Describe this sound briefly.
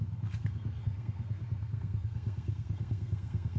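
Honda Wave S 110 square-head single-cylinder four-stroke engine, built up with a 54 kit, idling steadily with an even exhaust beat. The idle is smooth and settled, the sign of a freshly rebuilt engine running well.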